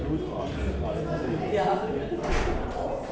berlin, rütlistraße: rütli-schule - the city, the country & me: rütli school
polling place in a classroom of the famous rütli school
the city, the country & me: february 13, 2011
Berlin, Deutschland, 13 February 2011